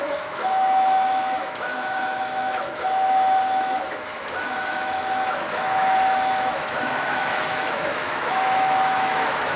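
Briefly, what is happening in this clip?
Mimaki GP-604 direct-to-garment inkjet printer printing a t-shirt.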